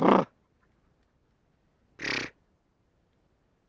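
Two short, loud vocal calls, one just after the start and one about two seconds later, each lasting about a third of a second.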